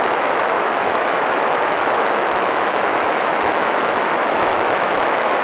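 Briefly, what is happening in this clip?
Loud, steady rush of airflow and motor noise picked up by the onboard camera of a small fixed-wing drone in flight.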